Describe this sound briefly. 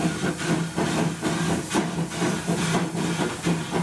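Small steam locomotive hissing steam steadily, with a low hum beneath the hiss.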